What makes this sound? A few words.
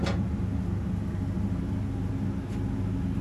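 utensils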